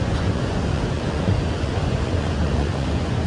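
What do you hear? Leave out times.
Steady rush of fast-flowing creek water.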